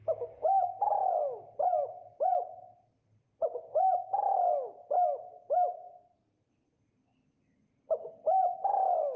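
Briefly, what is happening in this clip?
Spotted dove cooing.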